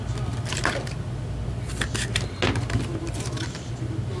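Sharp clicks and taps of trading cards and packs being handled on a table: three louder ones spread over about three seconds, the first the loudest, with smaller taps between, over a faint low hum.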